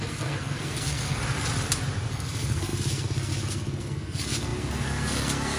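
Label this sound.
motor vehicle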